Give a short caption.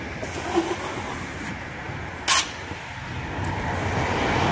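Steel plastering trowel scraping stucco against the hawk and the wall.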